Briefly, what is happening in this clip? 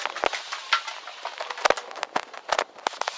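Handling noise from a handheld camera carried indoors.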